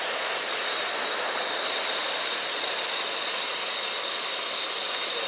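Gas camp stove burner running steadily under a lidded pot, giving an even hiss.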